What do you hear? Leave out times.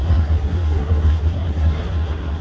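Norfolk Southern mixed freight train's cars rolling past at speed: a steady low rumble of steel wheels on the rails, with no break or change.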